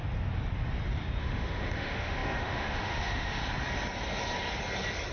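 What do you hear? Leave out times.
Airbus A319-114 airliner's CFM56 turbofan engines on final approach, passing low overhead.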